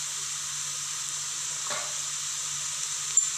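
Goat blood fry with onion and green chilli sizzling steadily in oil in a kadai, with a faint knock about halfway and a sharp tick near the end.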